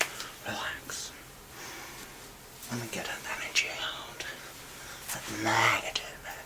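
A man whispering close to the microphone in breathy, unintelligible bursts, with a sharp click just after the start.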